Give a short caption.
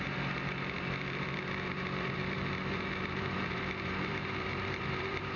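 Lancia Delta Integrale's turbocharged four-cylinder engine running at speed, heard through a camera mounted low on the outside of the car, mixed with heavy wind and road noise. The engine pitch holds fairly steady.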